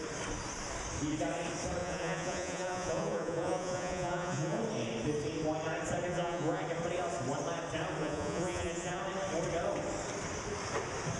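Indistinct talking that goes on throughout, over a steady high hiss.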